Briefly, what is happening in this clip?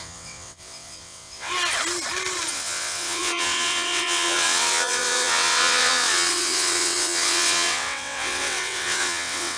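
Huina 580 RC excavator's electric motors whining in short starts and stops as the boom, arm and bucket move, the pitch gliding up and down with each movement.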